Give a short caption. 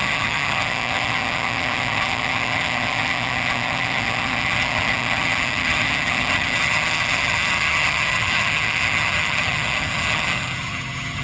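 KTM Super Duke's V-twin engine at track speed, with wind rushing over the microphone. The engine note drops and climbs again several times as the bike slows for corners and accelerates out.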